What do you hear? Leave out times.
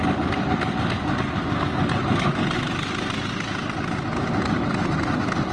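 Small narrow-gauge locomotive's engine running steadily as it hauls a short train along the track, with the rumble of its wagons on the rails.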